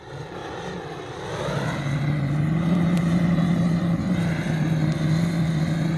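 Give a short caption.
Handheld butane jet torch lighter firing into kindling.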